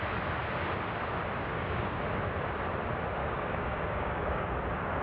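Boeing 747 freighter's four turbofan engines at takeoff power during the takeoff roll: a steady, loud rush of jet noise with a faint hum. The upper end slowly dulls as the aircraft moves away down the runway.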